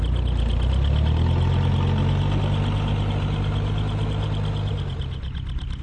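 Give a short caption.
Bolinder-Munktell BM-Victor tractor engine running steadily under load, pulling a binder through barley.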